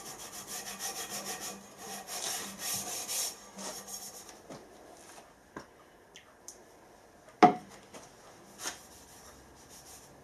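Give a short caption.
Copper exhaust pipe being rubbed clean by hand, in long runs of quick back-and-forth scratchy strokes.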